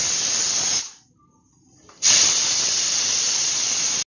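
Pressure cooker releasing its steam as the whistle weight is lifted, letting the pressure out before the lid is opened: a loud hiss for about a second, a pause of about a second, then a second hiss of about two seconds that cuts off sharply.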